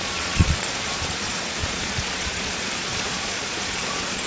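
Hairtail pieces in braising sauce simmering in a wok: a steady bubbling hiss. A single low thump about half a second in.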